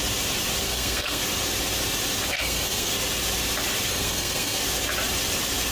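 Knife coming down on a cutting board four times, single cuts about a second and a bit apart, over a faint steady background.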